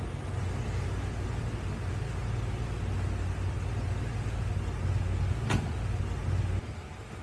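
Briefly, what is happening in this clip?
Boat engine running steadily at low speed with a low hum.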